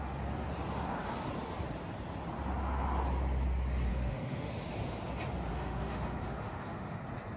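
Highway traffic passing close by: tyre and engine noise of a truck and cars going past. A low rumble swells to its loudest about two and a half to four seconds in.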